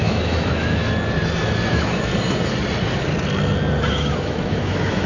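Large-scale Liebherr RC wheel loader running steadily while it works a wood-chip pile, with a few short rising-and-falling whines, over the constant din of a busy exhibition hall.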